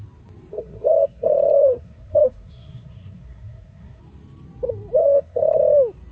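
Spotted dove (chim cu gáy) singing in the deep 'giọng thổ' voice: two cooing phrases about four seconds apart. Each phrase is two short coos, a long drawn-out coo and a short closing coo.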